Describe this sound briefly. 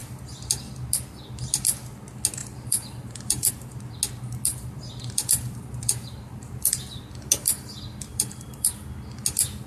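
Electromechanical relays and a panel pushbutton clicking as the button is pressed and released over and over, switching a relay refresh circuit that writes and refreshes an incandescent bulb.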